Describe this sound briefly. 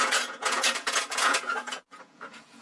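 Intermittent scraping and rubbing from hand work on a granite countertop, in short clusters of strokes with pauses between.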